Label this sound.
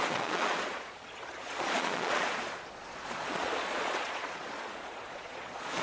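waves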